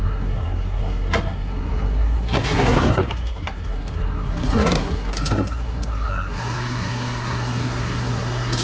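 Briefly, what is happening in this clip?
Heavy equipment engine working, with a backup alarm beeping in three runs of evenly spaced beeps and several loud stretches of scraping and clattering.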